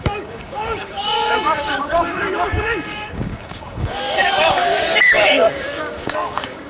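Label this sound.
whistle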